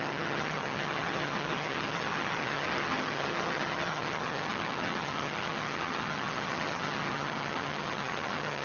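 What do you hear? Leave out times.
Steady rushing noise of a motorboat under way.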